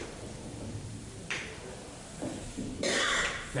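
Chalk on a chalkboard as curved lines are drawn: a light tap about one and a half seconds in, then a louder, short scratchy stroke about three seconds in. A man starts speaking at the very end.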